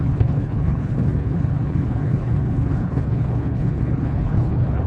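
Steady low road and engine rumble of a moving car, heard from inside the cabin at highway speed.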